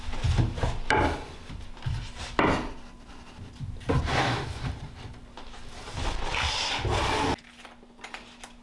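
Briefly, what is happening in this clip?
Woodworking on a bench: pine boards handled, rubbed and knocked together, with short runs of a DeWalt cordless drill-driver sending screws into pocket holes. A faint steady hum sits underneath.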